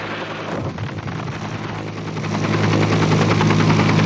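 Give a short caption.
Helicopter in flight heard from inside the cabin.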